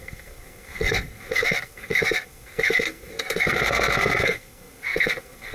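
Airsoft electric rifles firing short full-auto bursts, about seven in all, each a rapid clatter of shots with the gearbox whining; the longest burst, about a second in the middle, is the loudest.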